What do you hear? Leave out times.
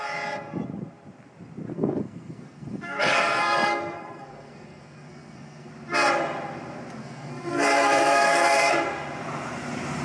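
LIRR DM30AC diesel locomotive's horn sounding four blasts in a long-long-short-long pattern, the crossing signal, the last the longest.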